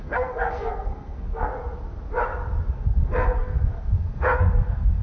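A dog barking repeatedly, short barks about once a second, over low thuds of footsteps and camera handling.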